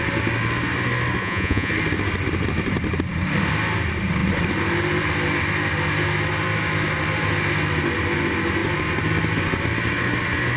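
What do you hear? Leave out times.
IMCA stock car's V8 engine at full race load, heard from inside the car's cockpit, its pitch rising and falling as the driver gets off and back on the throttle through the turns of a dirt oval.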